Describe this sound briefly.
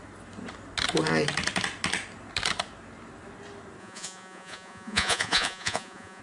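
Typing on a computer keyboard in several short bursts of rapid key clicks.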